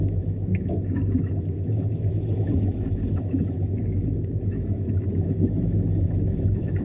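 Boat engine running steadily with water churning and splashing around the stern, and a single sharp knock about at the start.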